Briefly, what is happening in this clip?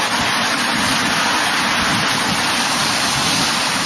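Fast floodwater rushing down a concrete flood channel.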